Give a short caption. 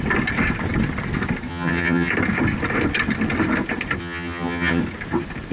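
Underwater sound picked up through a GoPro's waterproof housing on a crab trap on the seabed: a steady muffled wash of water noise dotted with many irregular clicks and crackles.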